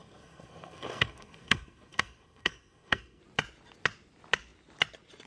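About a dozen sharp strikes at a steady pace of roughly two a second. Each strike has a brief ringing tone.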